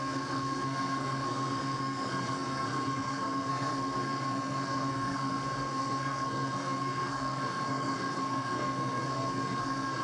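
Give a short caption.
Metal lathe running steadily at low speed with the power feed engaged while a two-wheel knurling tool rolls a knurl into a turning shaft: a constant mechanical hum with a steady high whine.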